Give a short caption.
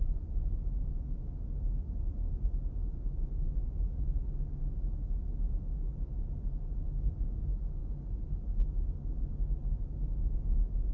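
A car driving along a country lane.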